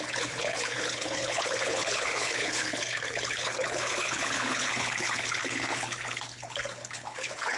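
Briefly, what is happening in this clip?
Water running down a small metal sluice and splashing into a plastic tub.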